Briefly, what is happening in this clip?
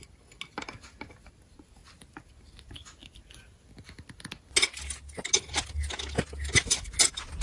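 Metal clicks and clinks of an adjustable wrench being fitted and set against the top cap of a RockShox Duke-C suspension fork leg.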